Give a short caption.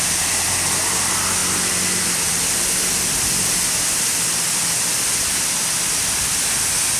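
Steady rushing of a waterfall.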